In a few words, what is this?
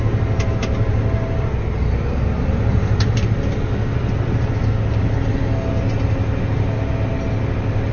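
tractor engine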